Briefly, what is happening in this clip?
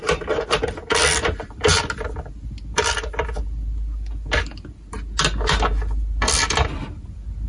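Socket ratchet clicking in short runs, with metal clinks and knocks from the socket and spanner, as the mounting nuts on a Stihl TS410 cut-off saw are tightened.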